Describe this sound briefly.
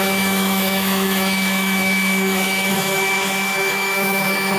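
Electric random orbital sander running steadily on pine boards, a continuous motor whine.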